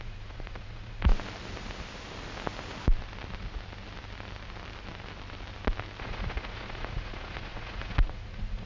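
Hiss and low hum of an old newsreel film soundtrack, with four sharp pops spread through it. The hiss gets louder and brighter between the first and second pops.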